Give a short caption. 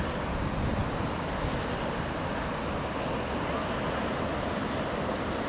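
Wind buffeting the microphone over a steady rushing hiss, with no distinct events.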